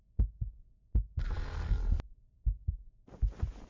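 Intro soundtrack of deep, heartbeat-like double thumps, one pair about every three-quarters of a second. About a second in, a loud hissing swell cuts in and stops abruptly. Near the end a denser, noisier layer builds under the thumps.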